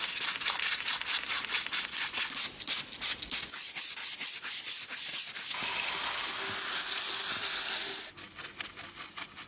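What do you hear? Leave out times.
A stiff brush scrubbing caked grime off a car engine's parts and hoses in quick back-and-forth strokes, with a few short pauses.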